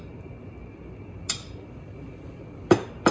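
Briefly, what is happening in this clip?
Dishes and utensils clinking as they are handled on the kitchen counter: five short sharp clinks.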